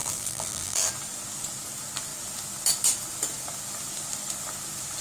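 Onions sizzling in hot oil in a steel karahi as ginger-garlic paste is added. A sharp tap comes about a second in, and two more come close together near three seconds.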